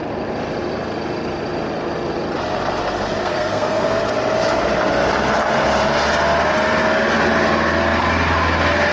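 Van driving slowly up the gravel drive toward and past the listener: engine and tyres growing louder from about two seconds in, loudest over the last few seconds.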